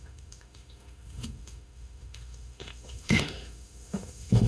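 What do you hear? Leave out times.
A child's mouth noises right at the microphone after drinking from a soda bottle.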